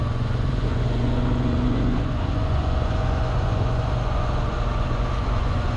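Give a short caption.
Moto Guzzi V7 Classic's air-cooled transverse V-twin running on the road under way, its pitch rising and falling as the throttle opens and closes and the gears change, over a steady low rumble.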